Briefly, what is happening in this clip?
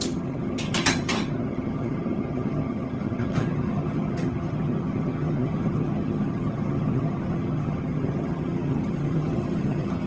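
Steady electrical hum of commercial kitchen equipment.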